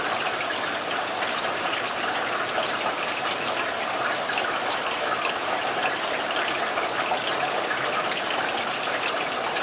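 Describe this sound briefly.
Steady rain falling, a constant hiss made of many fine drop ticks with no pauses or swells.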